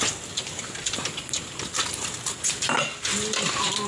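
Clatter of dishware as food is served: spoons scraping and knocking in steel bowls of rice, plates clinking and a steel pot lid being handled, in many short knocks and clicks. Near the end a steady low tone is held for about a second.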